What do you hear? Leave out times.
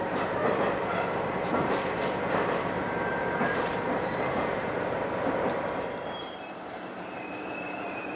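Diesel railcar running, heard from inside the passenger cabin, with wheel squeal as it takes curves.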